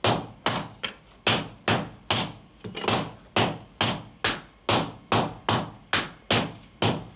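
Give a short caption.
Sledgehammers striking glowing steel on an anvil during Japanese sword forging.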